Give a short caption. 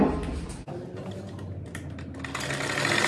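Electric sewing machine stitching a seam.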